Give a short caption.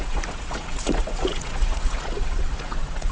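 Small waves lapping and slapping against a bass boat's hull, with wind rumbling on the microphone.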